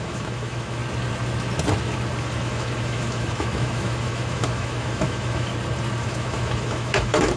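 A steady low hum with a faint hiss and scattered small ticks as a large pot of stew simmers on the stove. Two sharp knocks close together come near the end.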